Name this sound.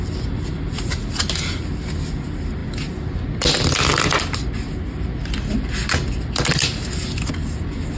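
playing cards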